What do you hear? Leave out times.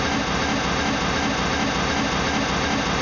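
Pink noise test signal from the Spatial Audio Calibration Toolkit's Tonal Balance test: a steady, even hiss across all pitches. It is played to the speakers to judge whether the system sounds evenly balanced, with no part of the range standing out.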